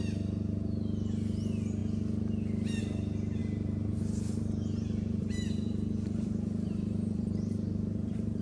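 Forest ambience with a steady low hum underneath. Above it come short, high, falling calls in small groups about a second apart, with a few gliding whistles in between.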